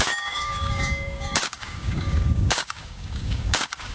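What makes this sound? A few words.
rifle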